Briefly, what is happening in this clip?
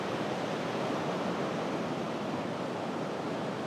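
Ocean surf on a beach at low tide: a continuous rush of breaking and washing waves that swells a little now and then.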